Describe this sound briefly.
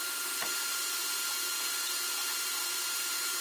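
Shop vac running steadily in blowing mode, its motor whining at a constant pitch as it blows air through a taped-on hose into the dryer drum to push out lint.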